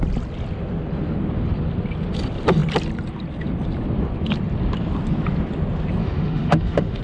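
Sea water sloshing and gurgling around a hand holding a small halibut at the surface beside a kayak, over a steady rumble of wind on the microphone, with sharp splashes about three seconds in and again near the end.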